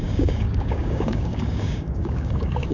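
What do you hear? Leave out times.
A kayak out on the water: a steady low rumble with water against the hull, a few hissy rustles and small faint knocks.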